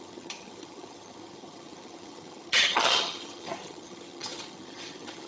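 Bonsai tools and wire handled at a work table: two sharp clacks in quick succession about halfway through, with a short ringing tail, then a few faint clicks.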